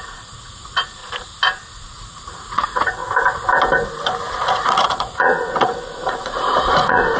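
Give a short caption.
Metal parts of an Oliver 356 sickle mower's pitman arm and crank clinking and rattling as they are handled by hand. A few separate clicks come first.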